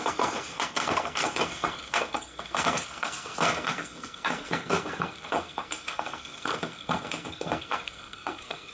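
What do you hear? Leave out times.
Hard plastic dog treat puzzle pieces clattering and clicking on a wooden floor as a dog noses and paws at the puzzle board, knocking its lids and bone-shaped pegs about. The knocking is irregular, with two brief lulls.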